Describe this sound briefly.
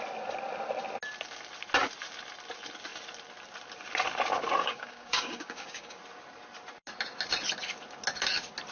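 Cooking in a ceramic casserole pot.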